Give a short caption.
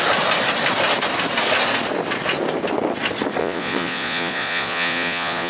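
1908 GWR steam rail motor No. 93 running slowly into the platform and past close by: a steady rumble of the steam railcar on the track, with its wheels clicking over rail joints.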